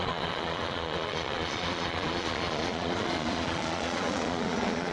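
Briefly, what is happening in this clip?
Loud, steady jet roar of a Boeing 747-8 freighter's four GEnx turbofan engines on low final approach, landing gear and flaps extended.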